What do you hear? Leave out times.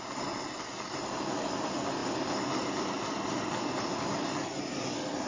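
Handheld gas blowtorch: two sharp clicks as it is lit.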